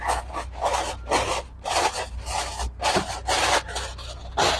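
Aluminum foil crinkling in short, irregular rustles as it is pressed and wrapped over a pan of ham.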